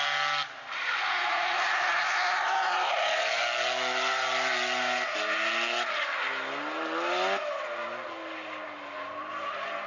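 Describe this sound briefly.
Mazda RX-7 FD3S's turbocharged 13B rotary engine revving up and down repeatedly through drift runs, with tyres squealing and skidding.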